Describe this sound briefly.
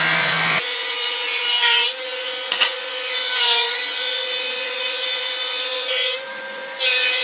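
Thickness planer running and shaving wooden boards as they feed through: a steady high motor whine over the rasp of the cutterhead. The sound drops out abruptly several times.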